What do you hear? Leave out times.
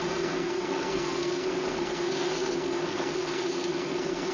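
Curtain frying machine running, a steady machine hum with a constant tone over a continuous mechanical noise as its conveyor carries fried snacks out.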